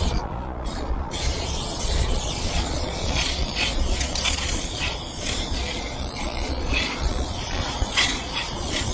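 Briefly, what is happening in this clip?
Aerosol spray-paint can hissing as paint is sprayed onto the ribbed metal side of a train car, broken by many short clicks, over a low rumble.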